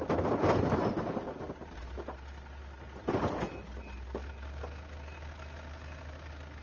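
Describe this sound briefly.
Backhoe loader's diesel engine running steadily.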